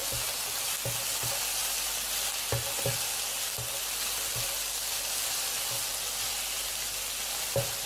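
Chopped onion and garlic sizzling in a little oil in an electric frying pan, a steady hiss, while a plastic spatula stirs them, scraping and tapping on the pan bottom every second or so; the sharpest tap comes near the end.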